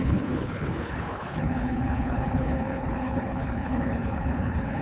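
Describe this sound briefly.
Twin V8 petrol engines of a BM-27 Uragan rocket launcher's ZIL-135 eight-wheeled truck running.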